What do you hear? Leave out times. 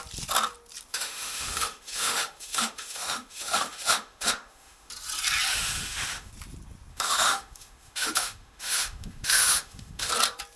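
Steel hand trowel scraping along the edge of a freshly poured concrete slab in quick repeated strokes.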